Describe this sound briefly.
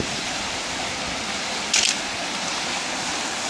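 Steady rush of water from a channel outflow churning into a river.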